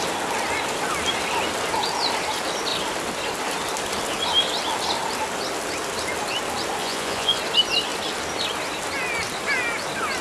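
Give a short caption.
Natural bush ambience.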